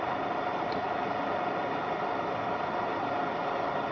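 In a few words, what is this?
radial arm drill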